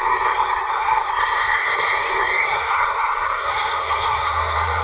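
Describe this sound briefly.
Onboard sound of the SGT FE11 electric Formula Student car: a whine from the electric motor and drivetrain, with a low rumble underneath.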